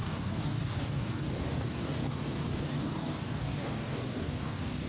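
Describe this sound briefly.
Steady outdoor background noise.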